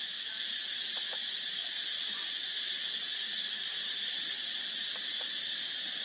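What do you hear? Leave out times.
Steady, high-pitched drone of an insect chorus, unchanging throughout.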